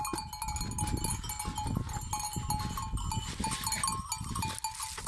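Metal goat bells on the goats' collars clanking irregularly as the goats move, over wind rumbling on the microphone.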